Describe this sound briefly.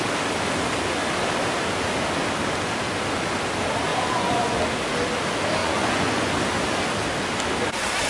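Steady rushing noise of river floodwater pouring through town streets.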